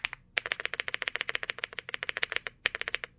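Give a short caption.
Typing on a Yunzii AL75 mechanical keyboard in stock form: factory-lubed Yunzii Cocoa Cream V2 linear switches under double-shot PBT keycaps, on a gasket-mounted polycarbonate plate.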